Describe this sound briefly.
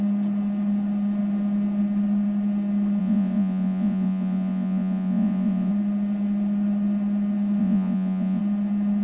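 A machine running steadily: a constant hum at one unchanging pitch with higher overtones, and a few faint clicks.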